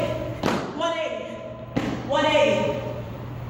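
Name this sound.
footsteps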